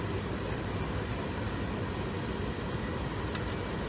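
Steady diesel engine and road rumble of an International semi tractor under way, heard inside the cab. Two brief clicks come about three and a half seconds in.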